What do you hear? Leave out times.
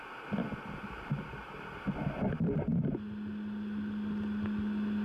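Underwater river sound heard through the camera housing.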